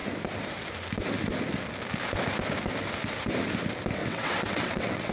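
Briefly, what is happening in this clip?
Fireworks display fired close by.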